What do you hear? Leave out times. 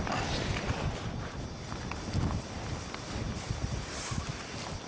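Paintbrushes sweeping and scraping over loose shale fragments and dirt in irregular strokes.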